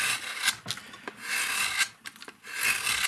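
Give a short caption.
Hand carving gouge paring wood.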